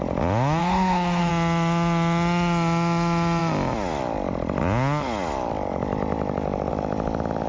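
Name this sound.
chainsaw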